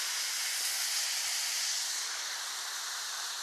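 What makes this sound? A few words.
waterfall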